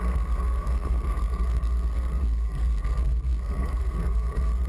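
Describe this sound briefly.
Wind buffeting the microphone of a handlebar-mounted action camera on a moving bicycle: a loud, steady low rumble with a steady mid-pitched tone above it.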